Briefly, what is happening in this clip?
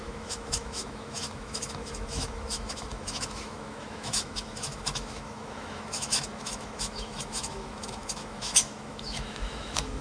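Felt-tip marker writing on paper: a quick run of short, high-pitched strokes, over a steady low hum.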